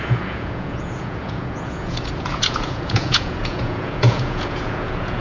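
A few short, sharp clicks and taps over quiet room tone, small handling noises at a meeting table, scattered through the second half with the loudest a little after the middle.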